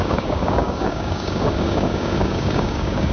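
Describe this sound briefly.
Motorcycle engine running steadily while riding through traffic, with wind rushing over the microphone. Other motorbikes and cars are heard passing, their engines briefly rising and falling in pitch a few times.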